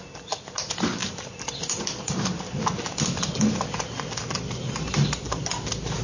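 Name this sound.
slime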